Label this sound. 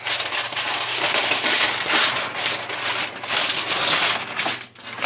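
aluminium foil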